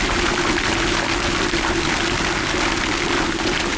niederfinow, lieper schleuse: fountain - the city, the country & me: fountain in front of boat lift
fountain with gurgling overflow drain
the city, the country & me: may 10, 2014